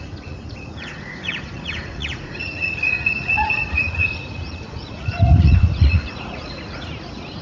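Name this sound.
bird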